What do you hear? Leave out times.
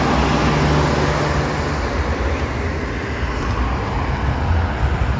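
Street traffic.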